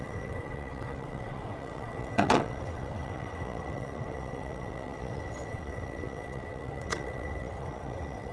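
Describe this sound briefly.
Plastic cell cover on a Duracell lead-acid car battery being pried off with a flathead screwdriver.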